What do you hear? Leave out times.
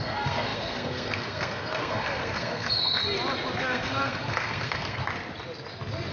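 Basketball game in a large, echoing gym: a basketball bouncing on the hardwood floor amid the untranscribed voices of players and onlookers.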